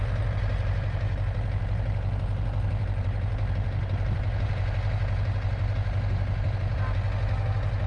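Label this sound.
truck engine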